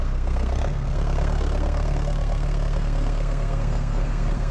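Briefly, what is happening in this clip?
New Holland T5050 tractor's four-cylinder diesel engine running steadily as the tractor drives along a road, heard close to the exhaust stack.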